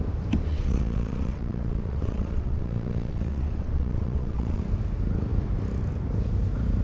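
Orange tabby cat purring steadily while being stroked, a low continuous rumble.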